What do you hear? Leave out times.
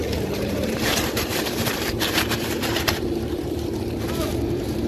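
A steady low engine drone with a held hum that steps slightly in pitch.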